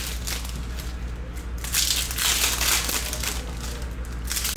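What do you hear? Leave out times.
Stack of chrome trading cards being handled and flipped through, the slick cards sliding and flicking against each other in three short spells of crisp rustling.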